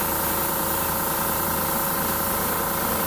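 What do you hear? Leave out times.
Small air compressor feeding an airbrush, running with a steady droning hum, under the hiss of air from the airbrush.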